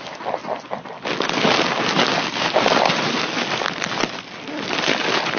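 Footsteps and rustling through dry leaf litter and bush branches, a crackling noise that grows louder about a second in, with a few sharp snaps in the middle.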